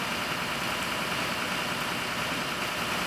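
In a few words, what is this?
siren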